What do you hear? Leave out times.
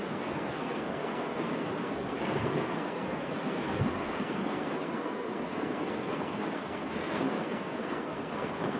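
Steady rushing of a fast mountain river running high with runoff, water churning over rocks in riffles.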